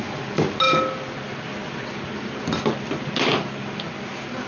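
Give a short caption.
Kitchen knife cutting through a raw potato and knocking on a plastic cutting board.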